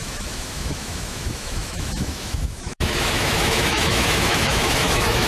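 Small waterfall pouring onto rocks: a steady rushing hiss. About two and a half seconds in it cuts out for an instant, then comes back louder and brighter.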